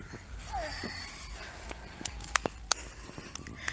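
Outdoor ambience with a steady low rumble of wind on the microphone and a few sharp clicks of the camera being handled, about two and a half to three seconds in. A faint, short falling sound comes about three quarters of a second in.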